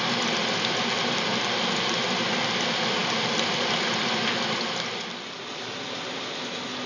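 King salmon fillets sizzling in oil in a nonstick frying pan over medium-low heat: a steady hiss with scattered small pops, a little quieter from about four and a half seconds in.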